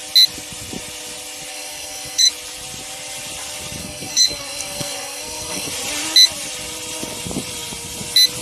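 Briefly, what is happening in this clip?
Dragonfly KK13 quadcopter's brushless motors and propellers humming as it descends on return-to-home and lands automatically, growing louder as it comes down close.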